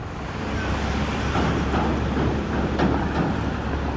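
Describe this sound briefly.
Low, steady drone of a car ferry's engines carried across the water, with a few faint steady hum tones.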